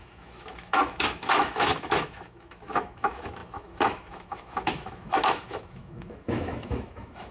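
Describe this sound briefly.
Hard plastic parts of a 2017 Nissan Rogue tail light being handled.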